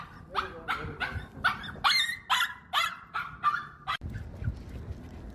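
Small dog barking excitedly, a rapid run of short high-pitched barks, about two or three a second, that stops abruptly about four seconds in. The dog is over-excited and impatient to get going.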